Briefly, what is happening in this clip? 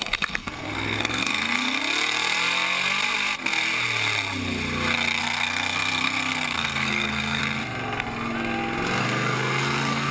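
Chevrolet Blazer truck engine revving up and down repeatedly while driving through water and mud, over the rush of spray and wind on the outside-mounted camera.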